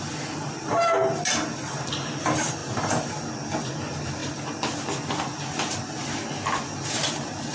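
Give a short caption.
A metal spoon stirring sugar and water in a stainless steel saucepan for sugar syrup, scraping and clinking against the pan.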